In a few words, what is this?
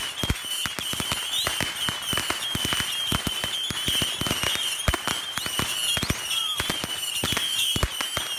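firecrackers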